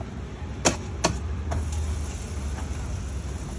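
Two sharp knocks about a second in, a third of a second apart, over a steady low hum at a street-food griddle stall.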